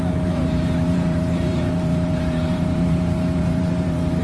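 Excursion boat's engine running steadily under way, a constant drone with a steady hum over rushing water and wind noise.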